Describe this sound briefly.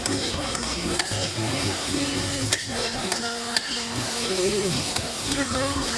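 Beef chunks sizzling in hot oil in a nonstick wok while a metal spatula stirs and scrapes them, with scattered clicks of the spatula against the pan.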